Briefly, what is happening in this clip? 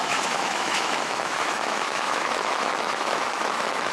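Rain falling steadily on wet city streets and pavements.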